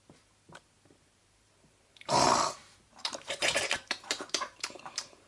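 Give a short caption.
A person making fast gobbling, munching mouth noises for a toy pig figure eating a pancake.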